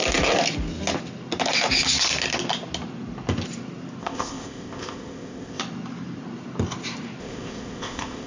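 Plastic yogurt tub being opened: two loud crinkly rustles in the first three seconds as the lid comes off and the foil seal is peeled back. After that, a wooden spoon scoops the yogurt with a few soft, scattered clicks.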